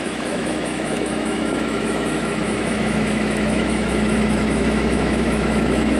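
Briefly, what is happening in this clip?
Steady hum of a running motor or engine.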